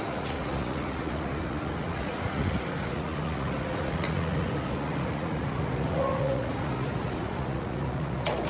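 Steady low motor hum, with a brief burst of clattering about eight seconds in.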